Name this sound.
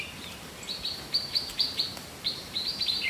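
birds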